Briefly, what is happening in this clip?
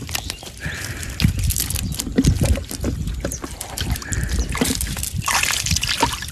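Hands working fish out of a wet cast net on mud: the net mesh rustling with scattered small clicks and soft wet slaps, irregular throughout.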